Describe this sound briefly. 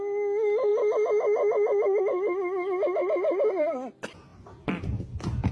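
Dog howling.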